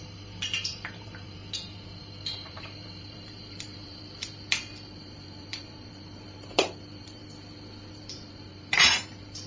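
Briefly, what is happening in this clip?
Kitchenware clinking: scattered single knocks of utensils and dishes.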